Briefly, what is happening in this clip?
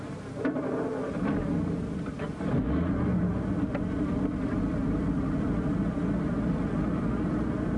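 Open touring car's engine running quietly.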